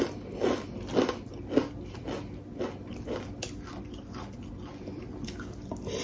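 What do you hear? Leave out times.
Close-up chewing of a mouthful from a Chipotle bowl.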